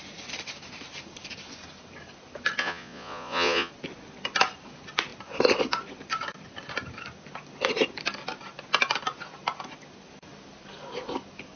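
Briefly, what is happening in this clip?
Close-miked eating sounds: a metal spoon clicking and scraping in a plastic cup of soft jelly, with chewing and mouth sounds in scattered clusters.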